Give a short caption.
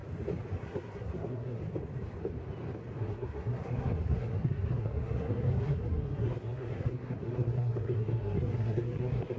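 Double-stack container well cars of a freight train rolling past: a steady rumble of steel wheels on the rails with clicking as the wheels pass over rail joints.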